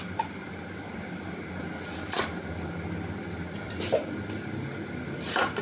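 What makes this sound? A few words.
kitchen utensils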